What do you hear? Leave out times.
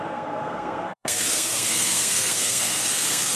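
Compressed air hissing steadily and loudly at the coupling between a locomotive and a coach, as the air-brake hoses are worked.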